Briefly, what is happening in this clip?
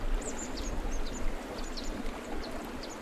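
A small stream running over stones, a steady rushing sound.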